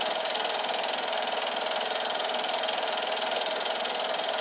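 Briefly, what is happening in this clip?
8mm film projector running steadily, a constant mechanical noise of its motor and film transport under a silent film.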